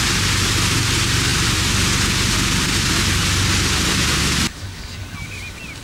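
Steady loud rushing hiss with a low rumble. It cuts off abruptly about four and a half seconds in, leaving much quieter outdoor ambience with a few faint high chirps.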